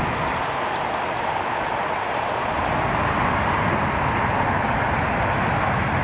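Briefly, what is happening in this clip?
Steady hum of road traffic.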